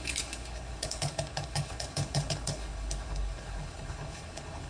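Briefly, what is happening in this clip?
Pen tip tapping on paper, stippling dots to mark concrete in a drawn section.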